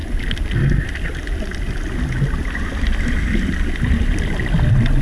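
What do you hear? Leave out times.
Underwater ambience as heard by a camera in its waterproof housing: a steady low rumble and water surges, with many scattered crackling clicks.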